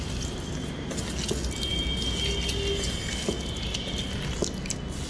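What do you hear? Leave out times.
A hand mixing and squeezing raw okra, sliced onion and green chillies coated in oil in a stainless steel bowl: wet rustling and squishing, with scattered sharp clicks and knocks against the steel.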